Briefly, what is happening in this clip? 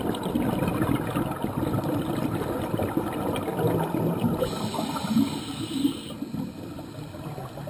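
Scuba diver breathing through a regulator, heard underwater.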